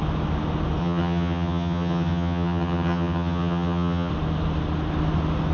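Steady low engine hum with a constant pitch over a general urban rumble.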